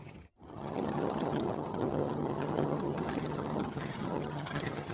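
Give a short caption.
Dog sled gliding over a snowy trail: a steady swish and scrape of the runners on the snow, mixed with wind buffeting the microphone.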